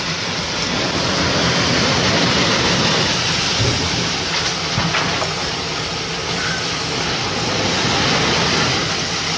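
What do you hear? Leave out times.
Load of coal sliding and pouring out of a tipped dump truck body, a steady rushing hiss over the truck's engine running.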